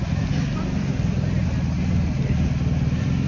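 A motor vehicle's engine idling: a steady low rumble that keeps an even pulse and does not change.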